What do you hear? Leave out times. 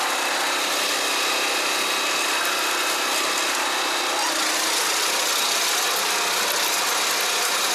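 Engine of a tracked farm vehicle (an AP1 crawler) running steadily at an even speed while it drives.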